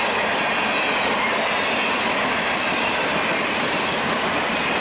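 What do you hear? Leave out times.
Freight train horn from a CSX GE CW44AC fading and dropping in pitch as the locomotives pass close by. It gives way to empty hopper cars of a rock train rolling past in a steady clatter of wheels over the rails, with a high wavering wheel squeal through it.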